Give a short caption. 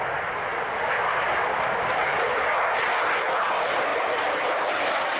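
Loud, continuous jet noise from a JASDF F-15 fighter's twin turbofan engines as it flies display manoeuvres overhead.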